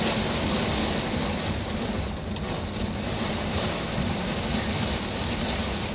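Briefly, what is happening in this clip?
Storm surf breaking over shoreline rocks, mixed with rain: a steady, heavy rushing roar that swells and eases slowly with the waves.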